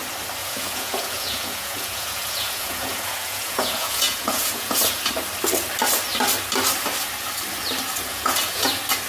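Marinated chicken leg pieces frying in hot butter and oil in a kadai: a steady sizzle, joined from about halfway by a quick run of sharp crackles and clicks.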